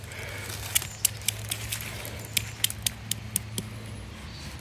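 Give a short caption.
Dry leaf litter and twigs crackling and snapping as they are stepped on and handled, in many irregular sharp clicks, with a low rumble underneath.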